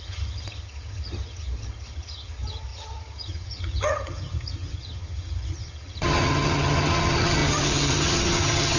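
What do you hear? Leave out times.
A few short chirps over quiet.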